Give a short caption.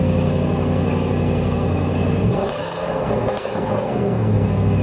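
Range Rover Sport SVR's supercharged 5.0-litre V8 starting up through its active quad exhaust and settling into a loud, steady idle.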